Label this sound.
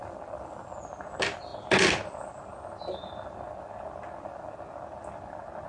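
beeps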